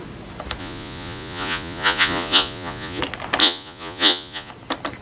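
Hard plastic toys on a baby's activity saucer clicking and clattering in quick, irregular taps, with a few sharper knocks.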